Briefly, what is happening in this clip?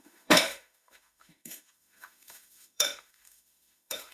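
Metal fork clinking against a glass mixing bowl while stirring raw chicken strips through beaten egg, in irregular taps and scrapes, some strikes ringing briefly.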